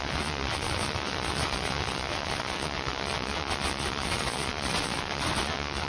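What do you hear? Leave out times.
Steady, loud rushing of water pumped up over a surf simulator's sheet wave, an even noise with no breaks.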